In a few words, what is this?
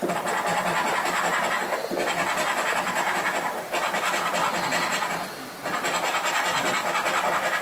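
scratchcard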